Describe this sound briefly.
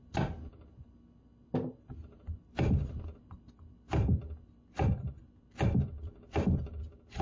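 Chef's knife chopping green onions and green chilies on a wooden cutting board.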